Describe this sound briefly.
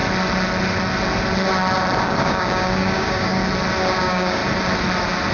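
Electric motors and propellers of a hovering multirotor drone, heard from its onboard camera: a steady, loud buzzing whine whose pitch shifts slightly as the motors adjust to hold the hover.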